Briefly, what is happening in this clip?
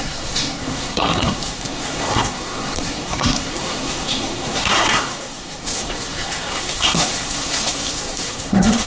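Irregular knocks and clinks of kitchen prep work.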